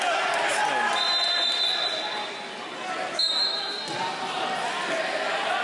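Indistinct voices and chatter of spectators, echoing in a large gymnasium, with a single sharp thump about three and a half seconds in.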